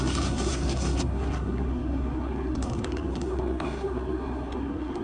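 Wire whisk clicking and scraping against a steel pan as it beats thick haleem, in quick irregular taps, with a low steady hum underneath that fades near the end.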